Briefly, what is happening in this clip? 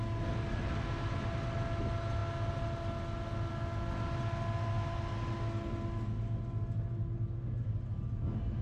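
Turbocharged 302 V8 in a 1987 Ford Ranger idling steadily.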